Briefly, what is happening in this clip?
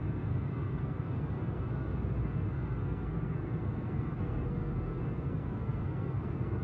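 Steady cabin noise of a jet airliner in flight: the turbofan engines and rushing airflow make an even, deep roar, with a few faint steady tones above it.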